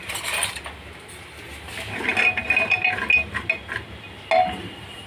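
Wooden spatula stirring soaked chickpeas in an aluminium pressure cooker: the chickpeas rattle and the spatula clinks and scrapes against the pot. A sharp knock on the pot comes near four and a half seconds in, and a short scrape follows about a second later.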